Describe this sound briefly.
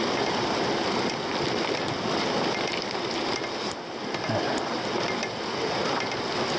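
Mountain bike riding down a dirt forest trail: tyres rolling over dirt and leaves, the bike rattling over bumps.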